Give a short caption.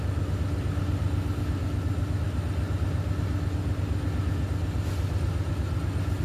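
Several diesel-electric freight locomotives running together: a loud, steady, deep engine drone with a few steady higher tones over it.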